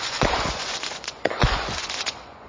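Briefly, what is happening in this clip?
A 100-shot firework cake firing shot after shot.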